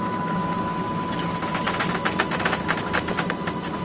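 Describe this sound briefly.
Ship's bridge under way.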